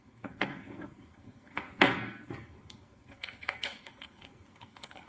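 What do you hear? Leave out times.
Small plastic clicks and knocks as a 9V battery is fitted into the battery compartment of a handheld moisture meter.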